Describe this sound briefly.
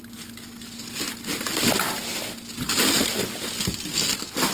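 Trash being rummaged through in a steel dumpster: plastic bags and wrappers crinkling, paper and cardboard shuffling, with irregular clinks and knocks.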